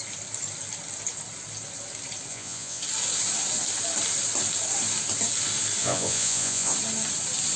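Chopped green onions frying in a steel kadai: a steady sizzle that grows louder about two and a half seconds in as the mix is stirred, with light scrapes of the spoon against the pan.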